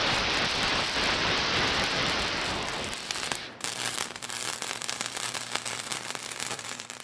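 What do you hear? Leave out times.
Electric arc welding sound: a steady, dense crackling sizzle.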